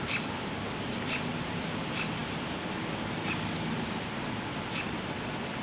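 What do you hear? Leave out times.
Outdoor ambience of birds calling and chirping over a steady low rumble.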